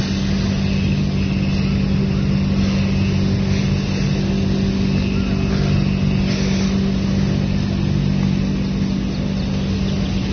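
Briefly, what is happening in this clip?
Grass trimmer engine running steadily, its note holding one pitch.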